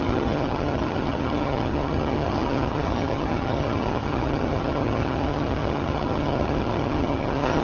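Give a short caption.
Steady low rumbling background noise, machine-like, with no distinct knocks or strokes.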